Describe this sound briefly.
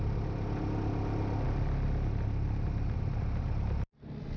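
Heavy logging machine's diesel engine running steadily, its pitch shifting a few times.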